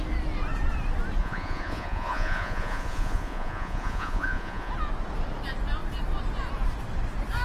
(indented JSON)
{
  "title": "Wroclaw, Survival 2011, Birds Radio",
  "date": "2011-06-25 17:20:00",
  "description": "Birds Radio sound installation by Might Group during Survival 2011",
  "latitude": "51.12",
  "longitude": "17.05",
  "altitude": "119",
  "timezone": "Europe/Warsaw"
}